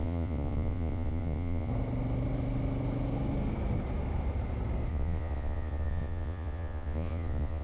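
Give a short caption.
Honda Africa Twin's parallel-twin engine running at steady speed on a dirt road, with wind and tyre noise.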